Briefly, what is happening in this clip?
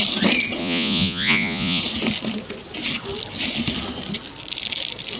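Crushed slate pencil grit crunching, crackling and scraping against a bowl as a hand rolls and presses balls of the powder. A dense gritty crackle with many short high squeaks and a few soft thuds.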